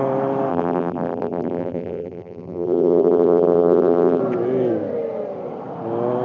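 A man's voice drawing out long chanted notes in three phrases. Each note is held steady for one to two seconds, then slides down in pitch.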